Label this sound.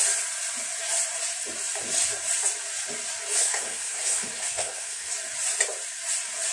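stirring pot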